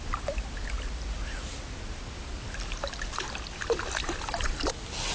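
Hooked brook trout splashing at the water's surface as it is drawn in to hand. The splashes are short and come in a cluster about three to five seconds in.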